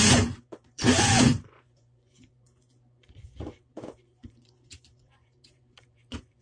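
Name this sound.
cordless drill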